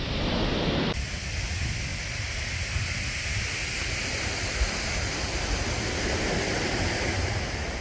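Surf breaking and washing on a shingle beach, with wind rumbling on the microphone. The sound shifts abruptly about a second in.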